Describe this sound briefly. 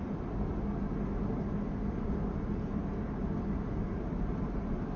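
Steady engine and tyre noise heard inside a moving car's cabin.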